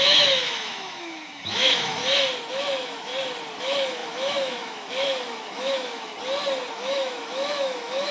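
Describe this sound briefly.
Electric balloon pump running as it blows up an 18-inch balloon.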